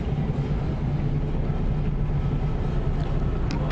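Steady, loud low rumble with a hum running under it, and two sharp clicks close together near the end.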